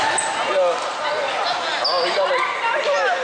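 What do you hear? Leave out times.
Basketball dribbled on a hardwood gym floor, with short squeaks of sneakers on the boards and players' and spectators' voices echoing in the gym.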